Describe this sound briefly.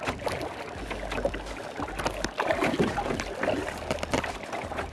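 A kayak moving through water: irregular paddle splashes and water slapping against the hull, with wind rumbling on the microphone.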